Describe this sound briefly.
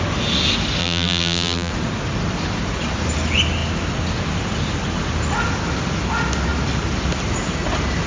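Distant city ambience.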